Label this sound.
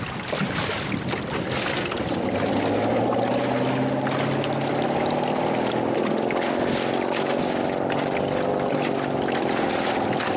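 motorboat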